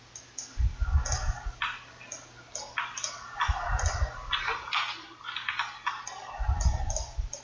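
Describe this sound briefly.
Computer mouse clicking repeatedly.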